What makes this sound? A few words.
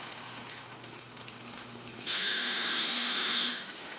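buzzer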